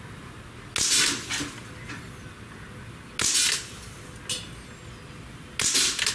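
Three shots from a CO2-powered .177 Umarex Ruger 10/22 air rifle fired double action, about two and a half seconds apart. Each is a sharp crack with a short tail after it.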